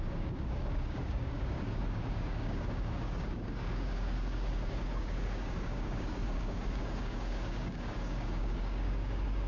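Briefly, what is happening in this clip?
Truck engine running steadily under way, heard from inside the cab with tyre and road noise. A loud, deep hum shifts in pitch a few times as the speed changes.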